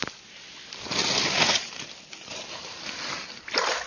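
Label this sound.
handling noise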